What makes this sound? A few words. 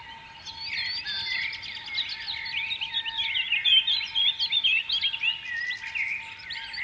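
birds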